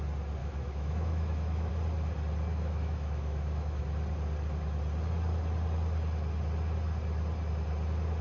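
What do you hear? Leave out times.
A 1957 Chevrolet's V8 engine starts.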